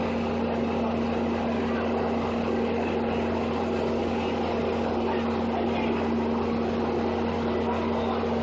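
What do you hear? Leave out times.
Skid steer loader's engine running steadily, holding one even note with no revving.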